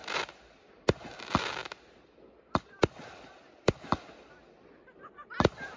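Aerial firework shells launching and bursting: an irregular series of about eight sharp bangs, a couple of them followed by a brief hiss.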